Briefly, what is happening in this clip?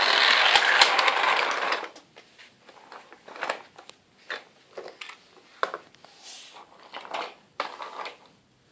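Small toy cars clicking and clattering against each other and against a plastic play track as they are pushed along it.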